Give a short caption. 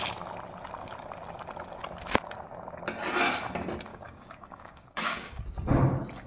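A steel ladle stirs and scrapes through carrot halwa in an aluminium pressure cooker as it simmers in thickening milk. There are several scrapes and one sharp clink of metal on metal, with the mixture bubbling underneath.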